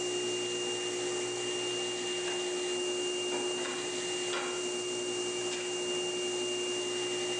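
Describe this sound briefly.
Table saw with a Micro-Kerf40 thin-kerf blade switching on and whining up to speed.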